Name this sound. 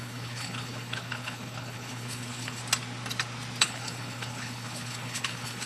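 bolts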